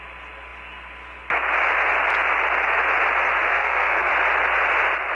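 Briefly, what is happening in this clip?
Radio static on the Apollo 15 air-to-ground voice link.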